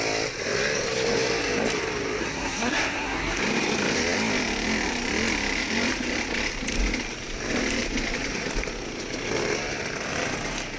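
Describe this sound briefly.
Dirt bike engine running while riding through the woods, its pitch rising and falling as the throttle is worked on and off, with scattered sharp knocks and clatter.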